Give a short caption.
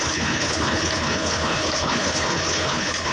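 A 22 hp 'Black' desi diesel engine running steadily with a fast, even knocking beat.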